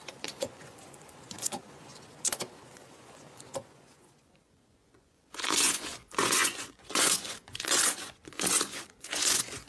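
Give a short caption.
Hands squeezing, pressing and kneading white slime, making rapid sticky crackling and popping clicks as air pockets burst.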